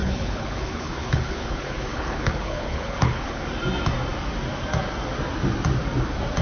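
Light, sharp taps about once a second as a finger touches the button on top of a dimmable LED lamp speaker, stepping the lamp's brightness.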